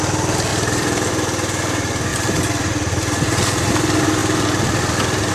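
Small single-cylinder four-stroke engine of a Honda Wave 110 underbone motorcycle, running at a low, fairly steady speed as the bike is ridden slowly along a narrow dirt trail.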